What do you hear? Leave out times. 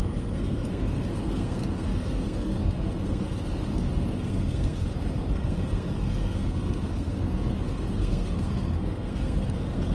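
Steady low rumbling noise.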